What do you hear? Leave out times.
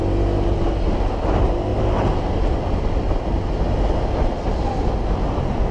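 Motor scooter riding along with steady wind and road rumble on the microphone. The engine note rises and falls a few times as the rider speeds up and slows.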